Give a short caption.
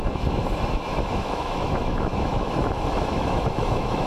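Passenger train running at speed, heard from a carriage window: a steady rumble of wheels on rails.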